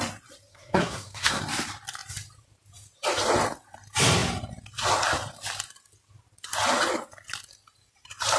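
A spatula stirs diced guava pieces coated in spices in a glass bowl. Each stroke makes a separate faint sound, about eight strokes at uneven intervals.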